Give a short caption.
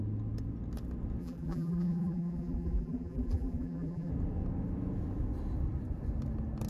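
Car engine and road noise heard from inside the cabin while driving: a steady low rumble with the engine's hum shifting up and down in pitch several times.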